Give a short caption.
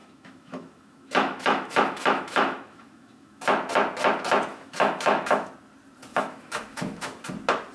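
Chef's knife chopping a red onion on a plastic cutting board.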